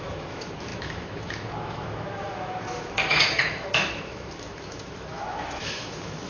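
Tadka frying: chana dal, urad dal and black mustard seeds sizzling softly in hot oil in an aluminium pan, with two brief louder bursts about three and four seconds in.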